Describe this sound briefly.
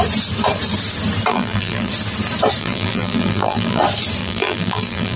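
Fried rice sizzling steadily in a pan while being stirred and tossed with a spatula, with irregular scrapes and taps of the spatula against the pan.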